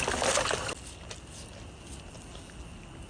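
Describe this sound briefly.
Rustling and crackling of dry grass and brush.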